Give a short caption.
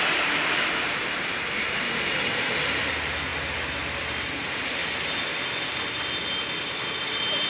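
Street noise: passing traffic and men's voices.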